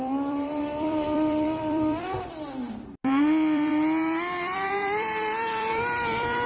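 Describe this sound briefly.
Motorcycle-engined mini modified garden tractors at high revs under load while pulling a sled.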